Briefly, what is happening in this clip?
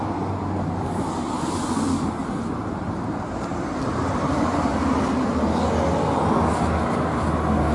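Low, steady engine rumble with outdoor street noise.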